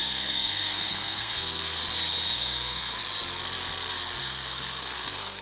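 Angle grinder with a flap disc sanding a steel square tube: a loud, steady grinding rasp over the motor's whine. It drops off near the end as the disc comes off the metal.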